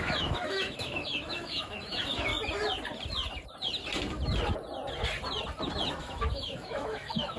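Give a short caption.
A flock of chickens feeding.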